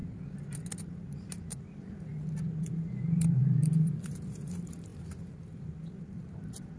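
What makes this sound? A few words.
plastic tape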